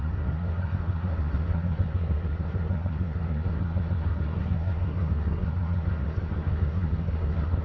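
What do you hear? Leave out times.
Norfolk Southern diesel-electric freight locomotives pulling a train slowly at close range: a steady, deep engine drone with a thin steady whine above it.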